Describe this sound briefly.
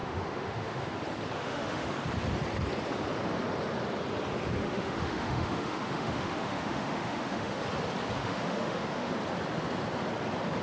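Steady rushing of flowing water from a rain-fed creek or waterfall, an even hiss that does not change, with some low wind flutter on the microphone.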